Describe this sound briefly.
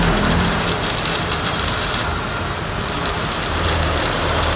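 Angle grinder grinding a large steel pipe.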